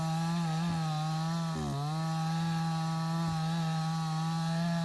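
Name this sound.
chainsaw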